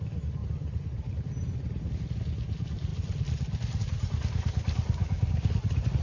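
Royal Enfield 350 single-cylinder motorcycles running at low revs as they ride slowly together, their engines making a steady low thumping. From about three seconds in, rattling and clattering joins it.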